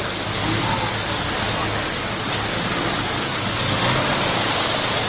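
A four-wheel-drive ute's engine running steadily under load as it drives out of a muddy bog hole, its tyres churning through water and mud.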